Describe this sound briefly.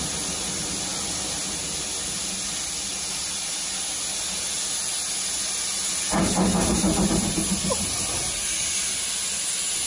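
Standing GWR Hall-class steam locomotive hissing steadily.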